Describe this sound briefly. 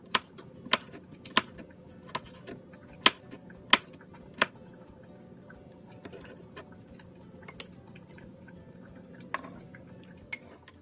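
Kitchen knife slicing chili peppers on a cutting board.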